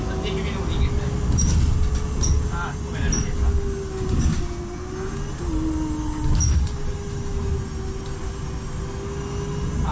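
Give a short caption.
Inside a moving city bus: the drivetrain hums steadily, rising and falling in pitch as the bus speeds up and slows, over a low road rumble, with scattered rattles and clicks from the cabin.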